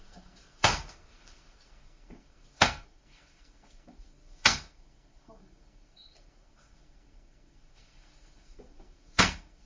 Minced meat preparation for burgers, cooking, kitchen chores
cooking, meat, minced, preparation, stressed